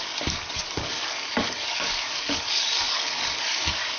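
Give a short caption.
Minced beef with onions, garlic and tomato paste frying in a pan, sizzling steadily.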